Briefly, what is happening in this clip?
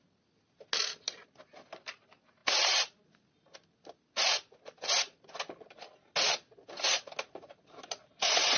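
Hands handling and turning over a plastic toy coin bank: scattered clicks and taps of plastic, with a few louder scraping bursts.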